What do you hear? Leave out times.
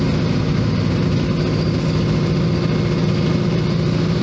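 Volkswagen 15.190 EOD city bus engine running at a steady speed while the bus drives, heard from inside the passenger cabin: a steady low engine drone over road noise.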